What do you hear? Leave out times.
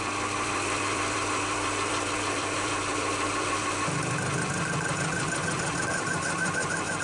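A Chinese mini lathe running steadily while it turns a square mild steel bar held in a four-jaw chuck.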